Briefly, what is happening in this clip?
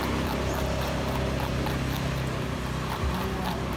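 Crested porcupine chewing cabbage leaves.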